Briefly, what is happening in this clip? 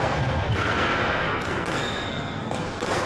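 Squash rally: sharp, irregular cracks of the ball off rackets, walls and the wooden floor, each ringing briefly around the court, with frequent short squeaks of court shoes on the floor.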